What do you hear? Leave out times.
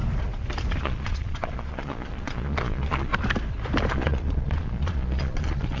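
Mountain bike riding down a rough enduro trail, heard on a helmet- or body-mounted action camera: a heavy low rumble of wind buffeting the microphone, with dense clattering and knocking from the bike over rocks and roots.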